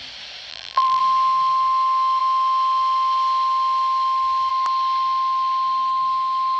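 Midland NOAA weather radio sounding the steady 1050 Hz warning alarm tone that heads an emergency alert broadcast, here for a special marine warning. The single pure tone switches on suddenly about a second in, after faint hiss, and holds unbroken.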